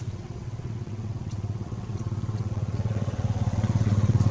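A small vehicle engine running off camera, a low rapid throb that grows steadily louder toward the end as it draws near.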